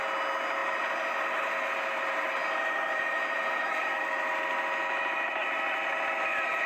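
Helicopter cabin noise in flight: a steady high whine made of several unchanging tones over a constant rushing noise.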